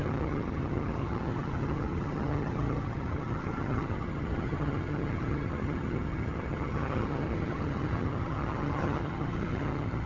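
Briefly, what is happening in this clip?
Motorcycle engine running at a steady cruising speed along with road noise, with no revving or shifting heard.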